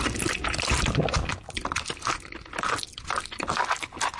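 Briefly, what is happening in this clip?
Close-miked wet chewing and mouth sounds of eating king crab meat mixed with rice, with a wooden spoon scraping and scooping inside the crab's shell, a steady run of small irregular clicks and crunches.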